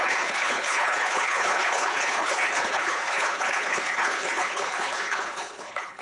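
Audience applauding after a speech, the clapping dying away about five and a half seconds in.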